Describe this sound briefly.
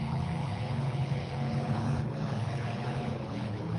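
Several demolition derby cars' engines running loud together and revving up and down, with occasional bangs of metal on metal as the cars ram each other.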